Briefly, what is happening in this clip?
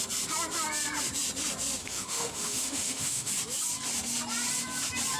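A scouring pad scrubbed quickly back and forth on a painted board wall.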